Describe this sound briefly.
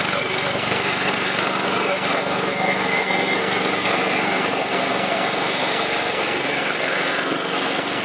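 Petrol engine of a remote-controlled, self-propelled flail mower running steadily as it cuts grass.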